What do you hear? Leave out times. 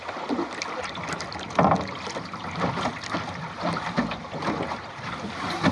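Water rushing and slapping irregularly against the plywood hull of a Goat Island skiff under sail, with wind on the microphone.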